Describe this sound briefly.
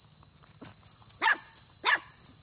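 A young puppy barking.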